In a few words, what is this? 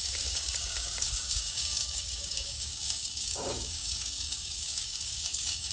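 toy grill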